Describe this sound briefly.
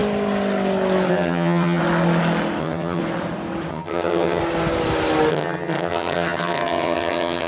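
Track cars at high revs passing on the speedway, the engine note falling as the first goes by.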